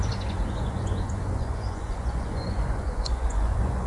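Small birds chirping in short, scattered high calls over a steady low background rumble.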